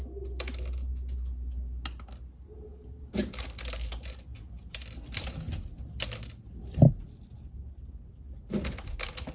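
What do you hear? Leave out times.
Common kestrel tearing at raw meat with its beak.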